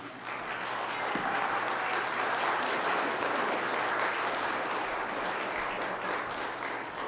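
Congregation applauding: many people clapping together, swelling about half a second in, holding steady, and dying away near the end.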